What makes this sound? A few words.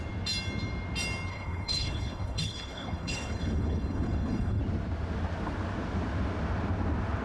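streetcar bell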